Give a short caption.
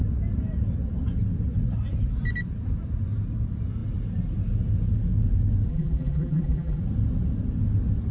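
Steady low rumble of a car driving slowly, heard from inside the cabin: engine and tyre noise on the road.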